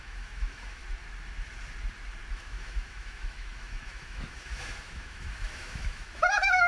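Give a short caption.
Running water hissing steadily in an enclosed water-slide tube.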